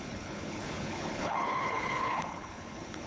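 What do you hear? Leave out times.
Trumpf CNC punch press running: a continuous mechanical clatter and hiss of air with high whines as the sheet is driven under the head.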